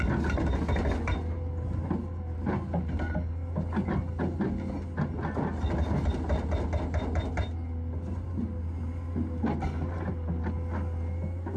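Caterpillar 385C excavator's hydraulic hammer driving its chisel into the ground over the steady running of the excavator's diesel engine. The blows come in bursts, with an even run of about four a second from about five and a half to seven and a half seconds in, then mostly engine with an occasional knock.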